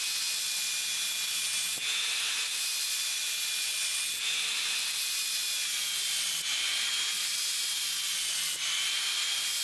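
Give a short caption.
Bosch AdvancedGrind 18 cordless angle grinder driving a homemade belt-sander (power file) attachment, its abrasive belt running against a curved steel blade with a steady hiss and motor whine.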